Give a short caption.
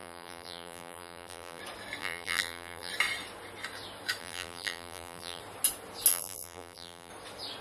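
Kitchen knife cutting through a bread sandwich and knocking and scraping on a ceramic plate.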